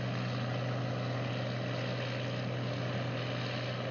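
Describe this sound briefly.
Case International 1680 Axial-Flow combine harvesting soybeans.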